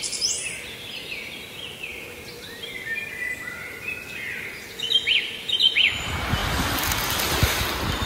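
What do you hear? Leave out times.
Small birds singing and chirping in woodland, with many short rising and falling calls.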